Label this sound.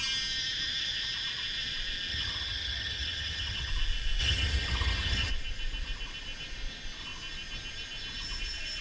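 insects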